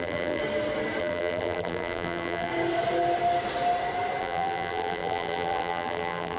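A passenger train pulling out of the station, moving away, with a whine that rises slowly in pitch as it gathers speed and a steady high tone over the rumble of the wheels.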